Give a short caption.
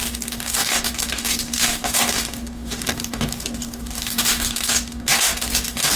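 Foil wrappers of baseball card packs being torn open and crinkled by hand, in repeated bursts of crackling.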